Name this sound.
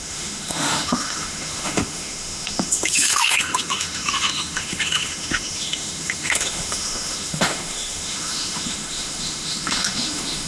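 mug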